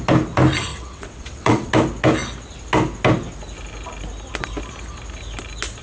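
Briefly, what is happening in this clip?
Cleaver chopping eel into pieces on a wooden chopping block.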